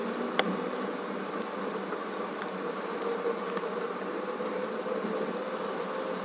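A steady buzzing hum, with a few faint clicks and one sharper click about half a second in, typical of a diamond-painting pen setting resin drills onto the canvas. The sound cuts off abruptly near the end.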